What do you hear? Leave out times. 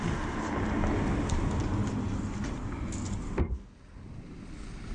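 PowerTek stump grinder's small gasoline engine running hard while its cutting wheel grinds into a dead palm stump, with scattered knocks from the cutter.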